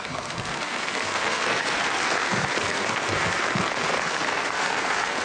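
Theatre audience applauding, swelling over the first second and then holding steady.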